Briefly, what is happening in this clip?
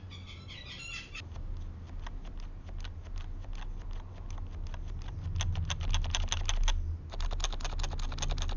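Typing on a Happy Hacking Keyboard Professional 2 with Topre electrostatic capacitive rubber-dome switches: a continuous run of keystrokes.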